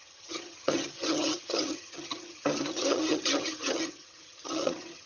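Metal spoon scraping and stirring a thick spice paste against the bottom of a metal pot in quick repeated strokes, working the added turmeric, chilli and cumin powder into the frying masala.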